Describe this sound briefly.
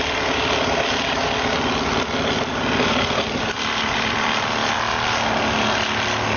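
Milwaukee cordless reciprocating saw cutting steadily through a log.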